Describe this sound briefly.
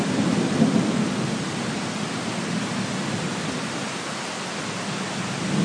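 Steady rain with rolls of thunder.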